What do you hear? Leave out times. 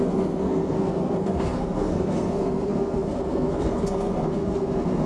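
Regional diesel passenger train running steadily, heard from inside: a continuous engine and running hum with irregular clicks of the wheels over the rail joints.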